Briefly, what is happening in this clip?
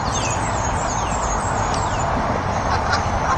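Canada geese honking repeatedly during a fight between two ganders over a mate. Small birds chirp in the background with quick falling notes.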